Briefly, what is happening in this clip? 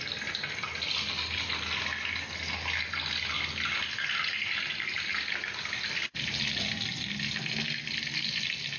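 Cassava pieces deep-frying in hot oil in a wok, a steady loud sizzle.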